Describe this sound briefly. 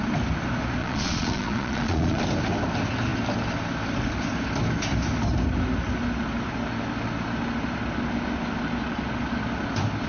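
Front-loading garbage truck with a cart-tipping carry can running steadily with a constant whine, while carts and a bulky plastic crate bang and clatter into the can many times.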